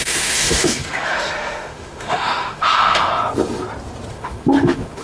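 Bathroom sink tap running, shut off about a second in; then water dripping and a few short breathy sounds while the face is wet from rinsing.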